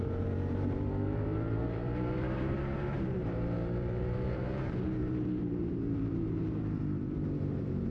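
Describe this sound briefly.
Suzuki SV650's 90-degree V-twin through an SC-Project slip-on exhaust, heard from the rider's seat, pulling up through the revs with pitch drops at the gear changes.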